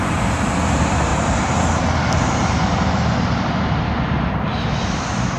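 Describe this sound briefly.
Steady low hum and hiss of background noise, with no distinct events.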